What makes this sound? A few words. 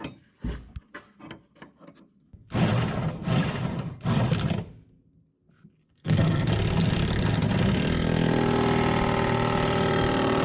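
power tool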